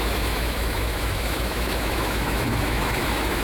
On the banks of the port, sound of the waves
Zoom H4n+Rode NT4(soundmap 20120711-25 )